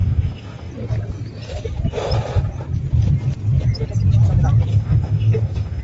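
Uneven low rumble of wind buffeting a phone's microphone, with a brief hiss about one and a half seconds in.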